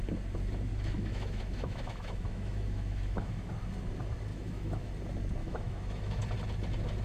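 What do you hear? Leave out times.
Rock crawler's engine running steadily as the buggy climbs a steep rock face, with scattered ticks and knocks over it.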